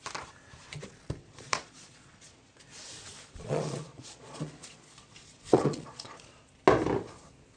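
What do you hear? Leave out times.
Gloved hands handling a charging cable and an iPhone on a workbench mat: scattered clicks and rustles.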